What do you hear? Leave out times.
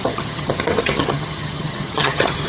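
Light clicks and taps of a spoon against a mixing bowl and other utensils being handled.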